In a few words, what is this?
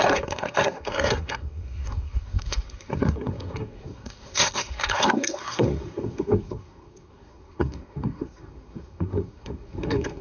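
water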